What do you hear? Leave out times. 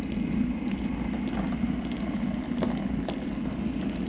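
N-scale model train running on the layout track: a steady rumble with many light clicks of wheels over rail joints.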